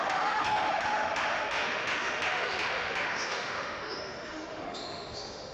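Table tennis rally: the ball clicking off the table and bats about three times a second, stopping about three seconds in, over voices in a large hall.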